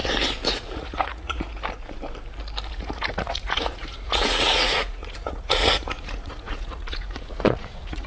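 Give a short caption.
Close-miked eating: bites into a chili-sauce-dipped vegetable sausage and wet chewing.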